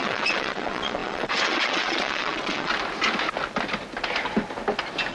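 Horse-drawn carriage on a dirt road: hooves clopping and the wheels crunching and rattling over the ground, loudest about a second in.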